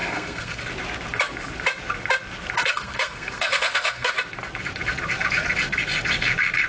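A titanium valve in a Yamaha YZF-R1 cylinder head being twisted back and forth against its seat with a hand lapping stick, dry with no compound: metal rubbing on metal. Sharp clicks come in a quick run about halfway through, then a fast, rhythmic rasping rub.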